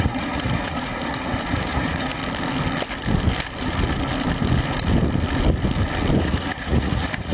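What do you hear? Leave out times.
Wind buffeting a bicycle-mounted camera's microphone at racing speed, about 20 to 25 mph, as a continuous, unevenly fluctuating rumble, with road and tyre noise from the moving bike under it.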